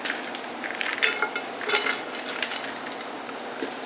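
Food cooking in oil in a nonstick skillet: a faint, steady sizzle with scattered clicks and taps of a utensil against the pan.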